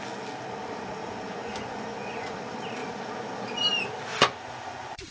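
Metal grill lid squeaking briefly on its hinge, then shutting with a sharp clank about four seconds in, over a steady rushing background noise.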